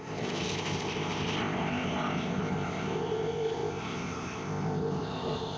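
Sany hydraulic crawler excavator's diesel engine running steadily as the boom and arm move, with a couple of brief knocks around one and a half seconds in.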